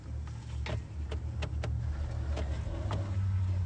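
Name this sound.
hand tools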